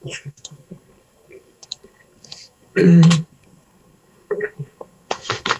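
Scattered faint clicks and small handling noises picked up by the participants' microphones on a video call, with one short, louder vocal sound, like a throat clearing or a brief murmur, about three seconds in, and a few more short sounds near the end.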